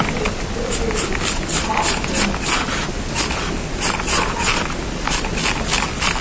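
Mechanical pencil lead scratching on paper in short repeated strokes, about two a second, faint.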